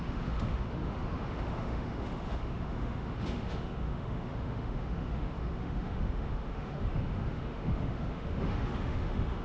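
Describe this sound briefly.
City street traffic: a steady rumble of passing vehicles.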